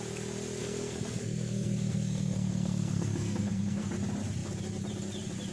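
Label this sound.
motorcycle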